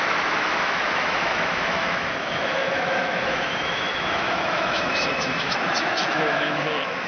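Football stadium crowd noise: a steady din of many voices with scattered shouts, and a few short sharp knocks between about four and a half and six and a half seconds in.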